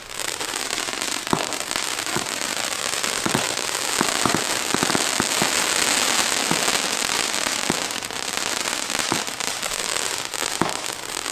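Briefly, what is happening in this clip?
Cannon Fireworks Snake Pit, a 19-shot 200-gram consumer cake, firing.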